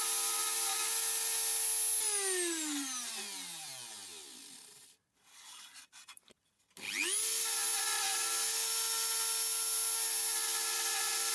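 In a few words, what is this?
rotary tool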